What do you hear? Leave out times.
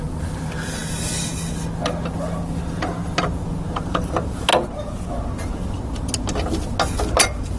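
Metal hand tools clinking and tapping as a socket is found and fitted to the brake bleeder on a car's rear brake backing plate. Scattered light clicks.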